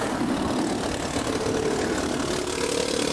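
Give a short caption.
Speedboat's engine running steadily under a wash of water and wind noise.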